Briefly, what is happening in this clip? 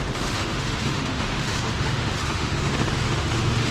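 Steady rain falling, a dense hiss with scattered drop ticks.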